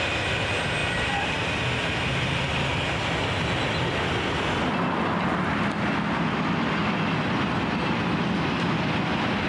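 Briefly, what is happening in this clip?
Steady background noise of distant machinery, with a faint low drone that drifts slowly in pitch.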